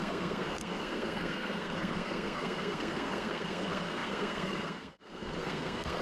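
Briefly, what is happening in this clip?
Small rocky mountain stream running and babbling over stones in shallow riffles, a steady rush of water.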